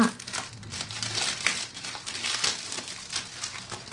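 Clear plastic packaging bag crinkling and rustling in irregular crackles as it is handled and a card sheet is slid out of it.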